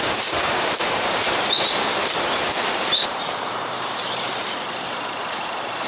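Footsteps on a dirt woodland path, about two a second, with a few short high bird chirps. A little over two and a half seconds in, the steps stop abruptly and only quiet woodland ambience is left.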